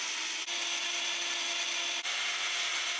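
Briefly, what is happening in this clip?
Small bullet-style personal blender grinding mint and coriander chutney with a little water. A few short clicks come as the blade cup is fitted.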